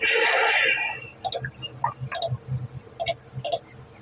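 Computer mouse clicking faintly, a scattered run of single clicks, as menu items are picked. A short, soft breathy hiss comes first, in the opening second.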